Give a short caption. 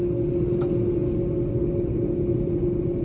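Cabin noise of an Airbus A330-300 taxiing, heard from a seat over the wing: a steady low rumble with a steady hum, from its GE CF6-80 engines at taxi power and the wheels rolling on the taxiway.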